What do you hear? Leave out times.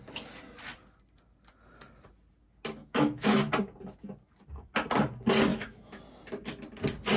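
Cordless drill-driver driving screws through a metal pipe bracket into wall anchors in a concrete-block wall, in several short bursts with pauses between them.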